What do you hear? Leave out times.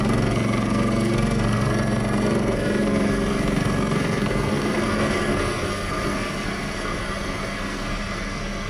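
A few light clicks of a chuck key and handling.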